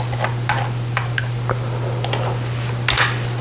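Computer keyboard and mouse being clicked while a new size value is entered: a scattered run of light, irregular clicks, with one louder click about two and a half seconds in, over a faint steady hum.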